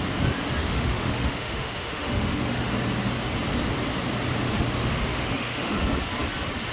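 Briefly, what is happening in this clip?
Wind blowing across the microphone over the wash of surf breaking on the beach below.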